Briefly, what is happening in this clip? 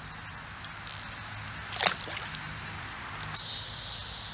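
Chorus of insects in the creekside trees.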